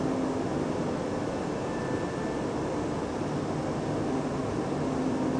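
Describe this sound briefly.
Steady rushing room noise like ventilation in a gallery.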